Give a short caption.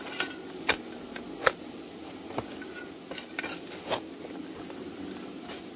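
Irregular knocks and clatter of hard objects being handled, a dozen or so.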